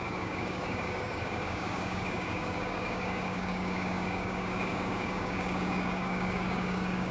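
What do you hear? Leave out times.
Class 43 HST power car's diesel engine running close by, a steady engine note with a steady high whine over it.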